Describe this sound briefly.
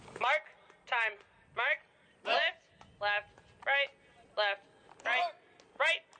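A voice shouting marching drill counts in a steady march tempo.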